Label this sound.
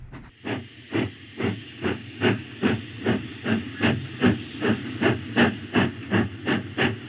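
toy train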